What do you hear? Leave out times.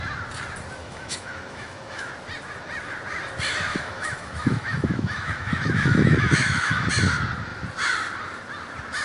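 A large flock of American crows cawing together in a dense, unbroken chorus of overlapping calls as they gather in roost trees.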